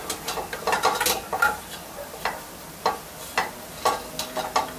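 Glass canning jars clinking and knocking against each other and against the sides of a stainless steel pot as they are shuffled to fit. About a dozen irregular sharp knocks, some leaving a brief ring.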